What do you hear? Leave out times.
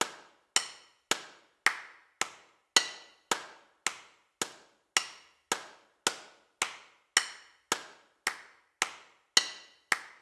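Steady ticking.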